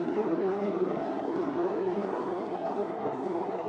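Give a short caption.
Interior ride noise of a Baltimore Metro SubwayLink railcar running along the track.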